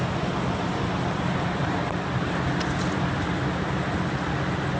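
Steady low mechanical hum, like an engine or machinery running in the background. A single sharp click comes about two seconds in as an automotive relay is pulled from its socket under the dash, with a couple of faint ticks just after.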